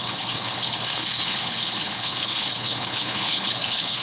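Beef steak sizzling in hot oil and butter in a frying pan, just turned over: a steady, high hiss with scattered small crackles.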